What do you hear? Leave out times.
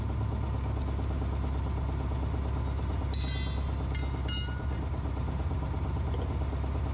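An engine idling steadily under the whole stretch, with sharp metal clanks from a hammer and tire bar working a steel wheel rim.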